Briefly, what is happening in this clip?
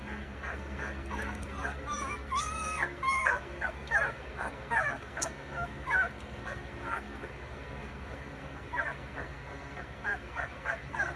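Week-old chocolate Labrador puppies squeaking and whimpering as they nurse.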